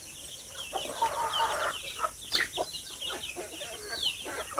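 A flock of native chickens clucking faintly, with many short, high calls scattered through it.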